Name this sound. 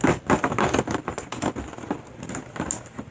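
plastic toys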